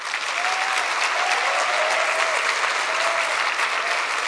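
Audience applauding steadily in a large hall, the clapping starting abruptly as a speech line ends.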